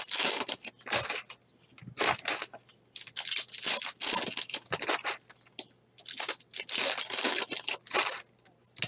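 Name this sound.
plastic wrapper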